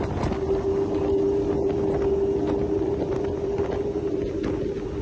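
Five outboard engines on a center console speedboat running at full speed, near 90 mph: a steady high-pitched drone over wind and water noise.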